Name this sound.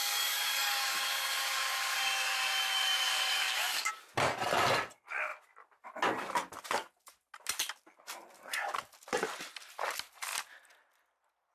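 drill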